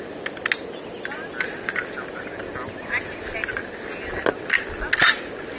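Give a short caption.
Sharp cracks of rifle fire.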